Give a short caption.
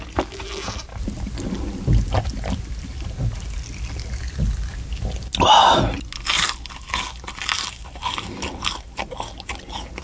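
Close-miked eating sounds: a spoon scraping and clinking in a stone pot, and chewing of loach soup with rice, with several louder mouth sounds along the way.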